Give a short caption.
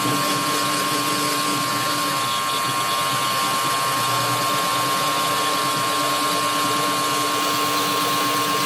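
Electric pressure washer running steadily: a constant motor whine over a continuous hiss of water spray.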